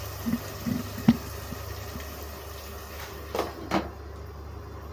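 Tomato and meat masala bubbling in a pot on the gas stove, with a few soft plops in the first second and a half. A glass lid is then set on the metal pot, clinking twice.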